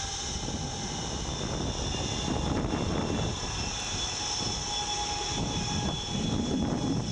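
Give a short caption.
Vickers VC10 jetliner's rear-mounted Rolls-Royce Conway jet engines running steadily as it taxis: a loud, even jet whine made of several held high tones over a rumble.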